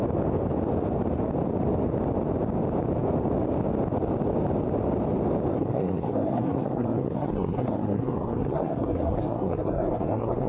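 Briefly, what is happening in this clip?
Steady wind noise on the microphone of a Honda CB400 Super Bold'or motorcycle under way, with road and riding noise beneath and no distinct engine note.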